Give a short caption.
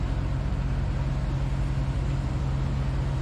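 A John Deere loader running a snow blower attachment, with dump trucks alongside: a loud, steady diesel engine drone with a rushing hiss over it.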